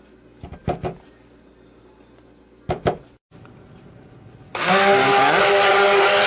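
Handheld stick blender running in a bowl of milk and oatmeal, switched on about five seconds in, with a steady hum and whir, and switched off near the end. A few light knocks come before it.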